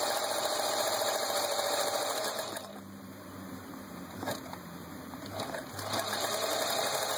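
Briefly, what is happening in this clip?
Singer 221 Featherweight sewing machine stitching with a darning foot, running steadily in two spells.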